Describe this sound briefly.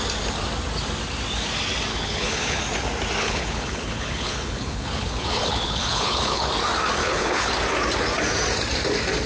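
Electric 1/10-scale RC rally cars running on a dry dirt track: electric motors whining up and down with the throttle over tyres scrabbling on loose dirt.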